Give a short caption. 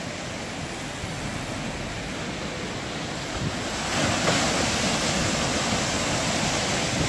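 Sea surf breaking and washing over shoreline rocks.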